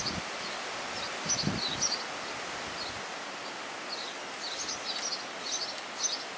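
Small birds chirping, many short high calls repeating over a steady outdoor background hiss. There are a couple of brief low thumps about a half and one and a half seconds in.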